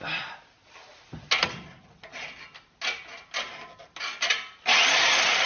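Knocks and scrapes as a corded DeWalt reciprocating saw is picked up and set against a car's exhaust pipe. About four and a half seconds in, the saw starts suddenly and runs loud and steady on the pipe to cut it off.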